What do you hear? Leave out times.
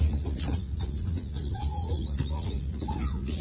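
Outdoor wind ambience: a steady low rumble of wind on the microphone while walking, with light footsteps on a wooden boardwalk and a few faint short calls in the background.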